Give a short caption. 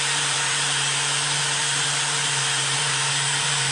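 Electric angle grinder running steadily while grinding the rusty steel of an antique hatchet head, with a constant motor hum under a harsh grinding hiss.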